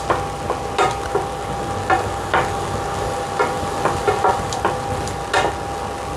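A utensil clinking and scraping against a cooking pan while stirring soya chunks manchuria in its sauce: about a dozen irregular clinks over a low steady sizzle.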